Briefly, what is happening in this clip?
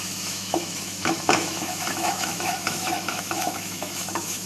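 Wooden spatula stirring chopped tomatoes into a frying masala in a nonstick pan: a steady sizzle with irregular scrapes and taps of the spatula against the pan, over a steady low hum.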